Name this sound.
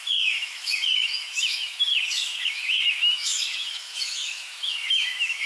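bird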